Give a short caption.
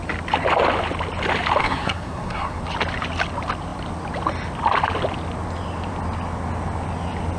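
A kayak paddle splashing in the water in several strokes.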